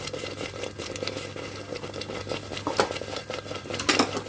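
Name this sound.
simmering food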